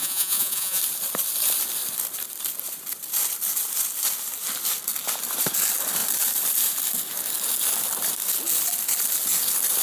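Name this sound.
footsteps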